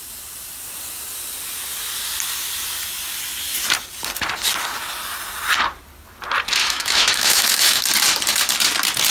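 Protective plastic film being peeled off a graphics tablet's surface: a faint hiss that slowly grows, then dense crackling and crinkling of the plastic from about three and a half seconds in until just before the end.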